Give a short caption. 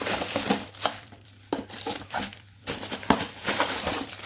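Cardboard box being opened, a few light clicks of the flaps.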